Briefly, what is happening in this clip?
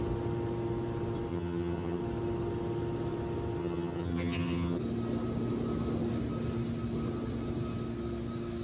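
Hydraulic metal scrap baler running: a steady electric motor and hydraulic pump hum and whine.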